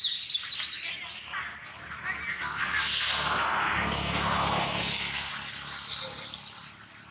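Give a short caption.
Steady, high-pitched chorus of insects in the forest canopy.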